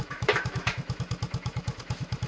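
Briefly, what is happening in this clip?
Honda ATC three-wheeler's engine revving up and down as it is ridden.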